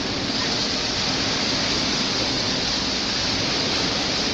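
Steady loud rush of churning, breaking water in a wave pool as the waves wash through the shallow end.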